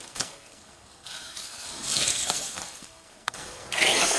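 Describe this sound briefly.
Brushless electric RC monster truck running hard over rough dirt. The high motor and drivetrain whine rises and falls with the throttle, broken by sharp knocks and rattles from bumps and landings.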